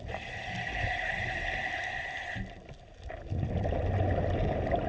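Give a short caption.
Scuba diver breathing through a regulator underwater: hissing inhales with a steady tone in them alternate with low, bubbling exhales, about four breaths in a slow, regular rhythm.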